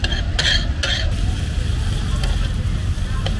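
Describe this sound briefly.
Metal spatula scraping and clacking on a large flat iron tawa as diced liver fries and sizzles in oil.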